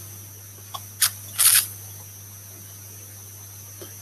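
Two short, sharp clicks about half a second apart from a laptop being operated, over a faint steady hum.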